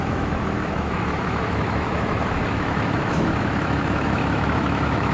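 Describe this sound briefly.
12-valve Cummins diesel pickup running as it drives up and pulls to a stop, getting slightly louder as it nears.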